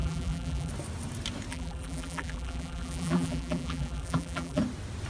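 Near quiet room with a few faint, short taps and rustles, most of them in the second half.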